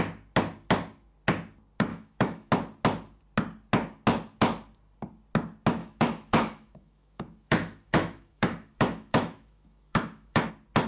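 Mallet striking a Lekoza stitching chisel, driving its prongs through leather to punch stitching holes. About thirty sharp knocks come in quick runs of several blows, about two to three a second, with brief pauses as the chisel is moved along the seam.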